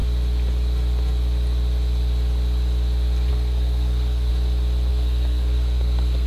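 Steady low electrical hum with a faint buzz, unchanging throughout.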